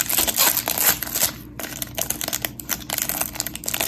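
Plastic wrapper of a Panini Prizm football card hanger pack being peeled open along its crimped seal: a run of crinkling and tearing, loudest in the first second or so.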